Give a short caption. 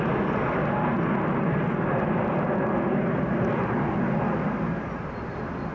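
Emirates Airbus A380's four turbofan engines at takeoff climb thrust as it passes overhead.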